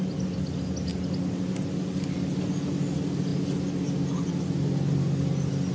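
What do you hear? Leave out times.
Steady low mechanical hum made of several held low tones, like an engine running.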